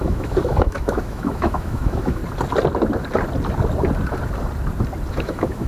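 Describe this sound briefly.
Wind buffeting the microphone over choppy water slapping and knocking against a small boat's hull, with irregular splashes and thuds.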